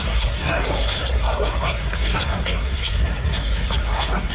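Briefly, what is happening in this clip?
A flock of wetland birds calling: many short calls, scattered and overlapping, over a steady low rumble.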